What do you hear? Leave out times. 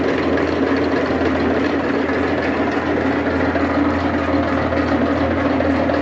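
Gaulin M3 high-pressure homogenizer running steadily after a repair: its plunger pump and drive make a loud, even mechanical drone with a low hum underneath.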